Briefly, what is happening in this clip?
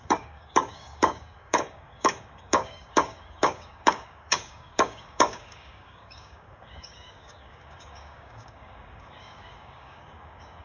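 Hammer blows on a nail into a treated-pine roof beam: a few light taps.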